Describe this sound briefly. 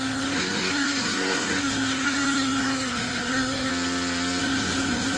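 Radio-controlled model airplane's small glow-fuel engine, cranked with a handheld electric starter in a short burst that stops.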